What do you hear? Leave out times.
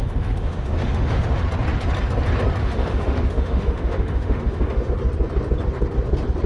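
A heavy engine idling with a steady, quick, even beat, strongest in the low end.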